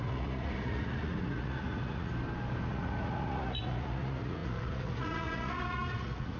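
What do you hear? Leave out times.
Diesel tractor engines running as tractors and cars drive past on the road.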